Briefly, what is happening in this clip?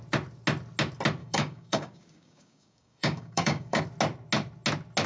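Hammer tapping a flathead screwdriver to drive the metal lock ring of a 2001 Chevy Silverado's fuel pump module into place on the tank.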